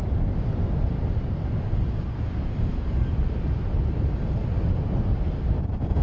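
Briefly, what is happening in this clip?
Wind buffeting the microphone outdoors, a steady loud low rumble.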